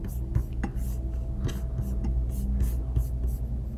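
Computer mouse clicking and sliding on a desk, faint scattered clicks and rubbing over a low steady hum.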